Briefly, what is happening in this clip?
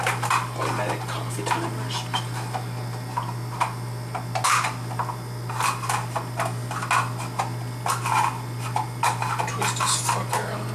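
Plastic coffee maker parts clicking and knocking as they are handled and fitted back together. The sharp clicks come irregularly.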